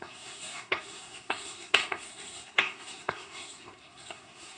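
Chalk writing on a blackboard: a faint run of short, sharp taps and scratches, roughly one every half second, as a word is written out.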